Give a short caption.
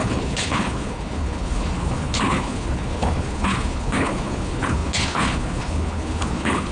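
A tennis ball knocked back and forth with a racket, bouncing off a wall and a hard tiled floor.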